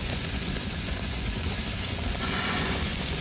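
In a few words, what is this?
grilling steak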